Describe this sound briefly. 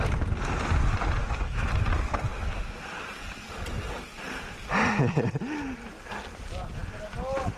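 Mountain bike riding down a dirt trail: tyres rolling over dirt and the bike rattling over bumps.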